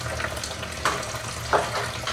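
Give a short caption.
Kitchen tap running steadily into a sink, under a low steady hum. Scattered short clinks come from a spoon knocking against steel pots as they are stirred.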